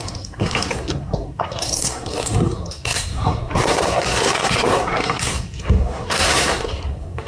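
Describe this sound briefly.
Loose plastic building bricks clattering and clicking in short irregular bursts as a hand rummages through a pile on a table.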